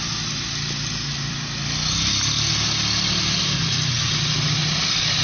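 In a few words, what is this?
ATV engine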